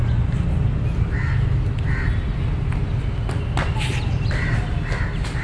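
About five short, harsh animal calls, spaced out and pitched fairly high, over a steady low hum. A few sharp clicks come around the middle.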